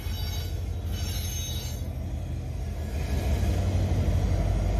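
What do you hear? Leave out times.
Union Pacific diesel freight locomotive's air horn sounding the grade-crossing signal.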